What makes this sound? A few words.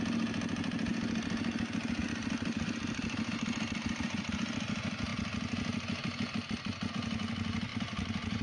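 motorcycle exhaust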